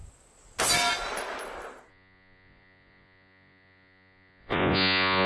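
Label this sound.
rifle and steel target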